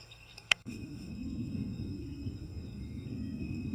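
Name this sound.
bicycle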